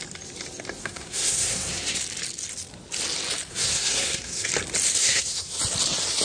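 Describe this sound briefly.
Plastic bags crinkling and rustling, with small handling knocks, as food is unpacked from a backpack and set out on a mat.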